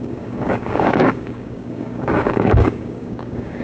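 Hairbrush strokes through long hair: two scratchy brushing sweeps, about a second in and again past the two-second mark, the second ending in a short low bump.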